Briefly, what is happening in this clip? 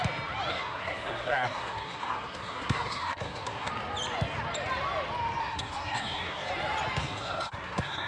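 Volleyball hall din: many overlapping voices and calls from players and spectators, with the repeated thuds of volleyballs being hit and bouncing.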